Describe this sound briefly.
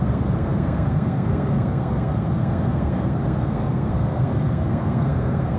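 Jet aircraft sound: a loud, steady low noise of engines with no breaks or changes.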